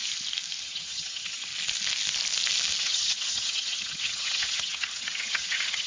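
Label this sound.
frying food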